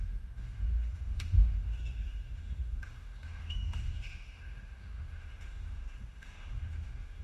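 Badminton play on a wooden sports-hall floor: a few sharp clicks of rackets striking the shuttlecock, the clearest about a second in, and low thumping of footsteps, with a heavy thud just after that first click.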